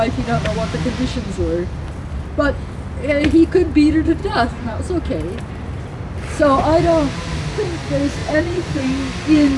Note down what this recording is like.
(binaural), came across a woman living in a makeshift tent in the bushes of this back street. every day she was waling along the road, carrying a bunch of weeds and a stick, out of the blue talking to passer-bys about different concepts. each "listener" heard a different story. she was smoothly changing topics in a blink of an eye as if it was one story. some people were running away scared of her, some were trying to get into the conversation. you could tell she had gone off her rocker yet her words and ideas were coherent and educated although. sometimes very abstract and out of this world. here only a short excerpt.